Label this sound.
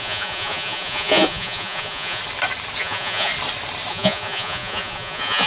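frying pan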